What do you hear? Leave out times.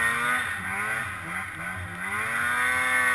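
700 snowmobile engine under throttle in deep snow, revving up and down over and over.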